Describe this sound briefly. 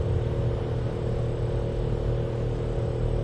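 Steady low hum and rumble of room tone.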